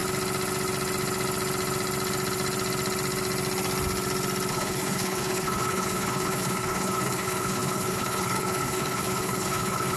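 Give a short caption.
Mamod SE2 model stationary engine running on compressed air from a small compressor: the single oscillating cylinder chuffs rapidly and the flywheel spins over the compressor's steady hum.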